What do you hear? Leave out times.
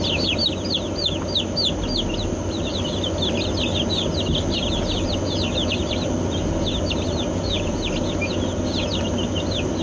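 A brood of young chickens peeping constantly, many quick falling chirps overlapping, with a steady high whine underneath.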